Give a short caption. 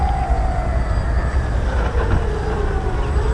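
Motors of a radio-controlled scale model Short S.23 'C-Class' Empire flying boat making a low pass and touch-and-go on the water.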